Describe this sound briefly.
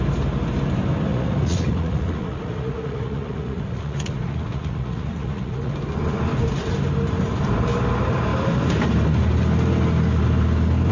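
Mitsubishi Fuso Aerostar city bus's diesel engine and drivetrain heard from on board while driving.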